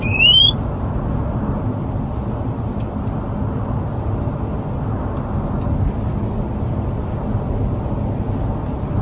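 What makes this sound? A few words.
songbird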